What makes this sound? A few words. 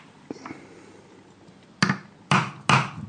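chisel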